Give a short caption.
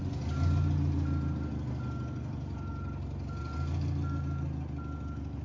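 Propane-fuelled Clark GC30S forklift engine running and revving up and down as the forklift travels under load.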